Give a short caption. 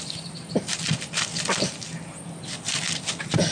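Heavy hand-tool blows at a steady pace.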